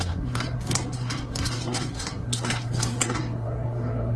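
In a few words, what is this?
clicks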